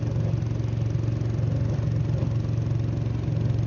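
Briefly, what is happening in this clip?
A small boat's engine running steadily at an even speed: a constant low drone with a hum above it that does not change.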